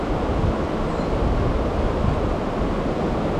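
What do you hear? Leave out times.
A rain-swollen river rushing over rocks, a steady rushing noise, with a few faint bird chirps.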